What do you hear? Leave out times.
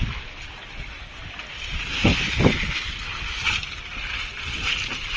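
Seawater sloshing and splashing beside a small fishing boat as green mussel clusters are shaken about in the water to clean them.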